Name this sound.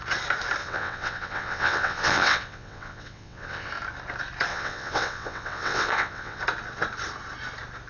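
plastic packaging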